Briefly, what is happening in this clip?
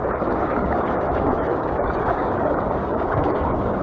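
Fast-flowing river current rushing steadily, with brief louder gurgles now and then.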